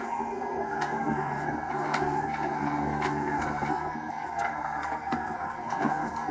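A JCB 3DX backhoe loader's diesel engine running steadily under load as the backhoe bucket digs into soil, with scattered sharp clicks and knocks throughout.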